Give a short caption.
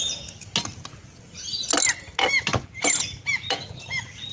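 Ratcheting ring spanner clicking in quick runs of strokes as a fitting on a small motorcycle engine's cylinder head is turned.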